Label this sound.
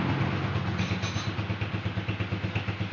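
motorcycle engine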